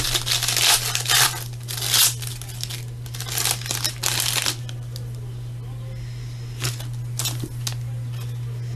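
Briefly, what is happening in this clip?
A trading-card box and its foil-wrapped pack being torn open and handled.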